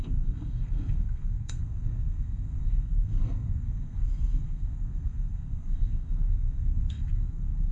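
Steady low background rumble, with a couple of faint sharp clicks as small metal and plastic pump-kit parts are handled.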